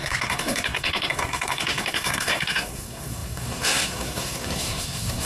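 Chopsticks stirring soy sauce and pepper in a drinking glass: rapid clicking against the glass for about three seconds, then a single short hiss about three and a half seconds in.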